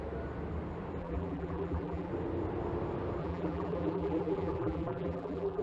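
Steady outdoor background rumble of distant engine noise, swelling slightly in the middle and easing off again.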